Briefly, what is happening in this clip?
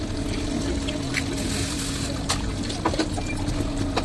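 A few sharp taps as eggs are broken over a frying pan, over a steady low hum.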